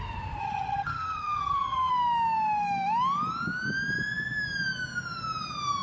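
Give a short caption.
Emergency siren in wail mode.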